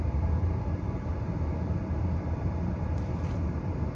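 Steady low rumble of a car heard from inside its cabin, with the engine running.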